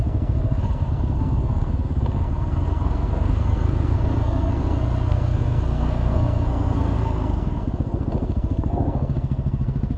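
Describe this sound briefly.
Dirt bike engine running under way on a trail, its pitch shifting up and down as the throttle is worked, with a few sharp knocks along the way.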